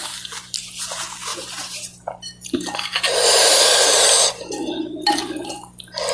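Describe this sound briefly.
Close, wet eating sounds: slurping and chewing saucy fried noodles.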